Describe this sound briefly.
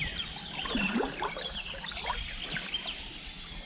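Flowing river water with birds chirping.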